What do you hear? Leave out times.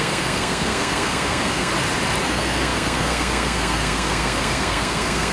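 A fast, shallow river rushing over boulders and stones: a steady, unbroken wash of water noise.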